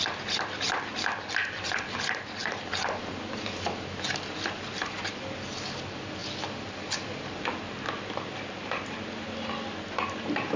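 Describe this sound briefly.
Metal spoon stirring rice-flour batter in a plastic bowl.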